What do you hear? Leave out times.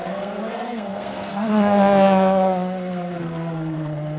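A rally car's engine running hard as the car drives through a bend.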